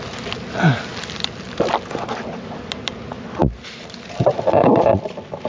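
Scattered clicks and rustling, with one sharp knock a little after the middle.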